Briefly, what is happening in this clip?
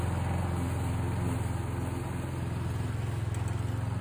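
Stihl RM 650 V petrol lawnmower's Kohler engine running steadily while the mower cuts grass.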